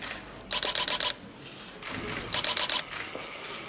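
Camera shutters firing in rapid bursts, three short runs of quick clicks about half a second long each, as photos are taken of a certificate handover and handshake.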